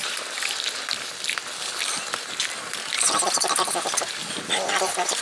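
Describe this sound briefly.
Wooden spoon stirring in a stainless steel saucepan of hot sodium hydroxide solution, with scattered sharp clicks and knocks of the spoon against the pan over a faint hiss.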